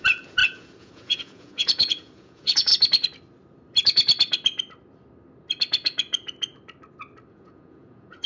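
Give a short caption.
Bald eagles calling: repeated high-pitched, gull-like whistled calls and short chirps, some broken into a rapid chatter.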